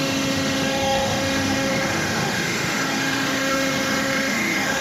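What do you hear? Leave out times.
Steady, faint hum of ship's engine-room machinery with the heavy fuel oil purifier running.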